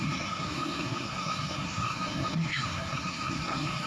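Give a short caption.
Hyundai hydraulic excavator's engine and hydraulics running steadily with a constant whine, as it works its bucket against an overturned dump truck.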